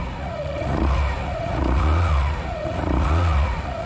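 Yamaha NMAX scooter's single-cylinder engine revved up and down about three times with the CVT cover off, the exposed drive pulley, belt and clutch bell spinning as the freshly modified transmission is test-run.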